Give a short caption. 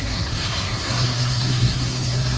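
Chicken pieces, chopped tomatoes and spices sizzling in a metal karahi over a gas flame while a wooden spatula stirs and mixes them, with a few light scrapes and knocks of the spatula against the pan.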